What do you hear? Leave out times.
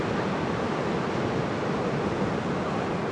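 Ocean surf breaking and washing up the beach: a steady, continuous rush of waves.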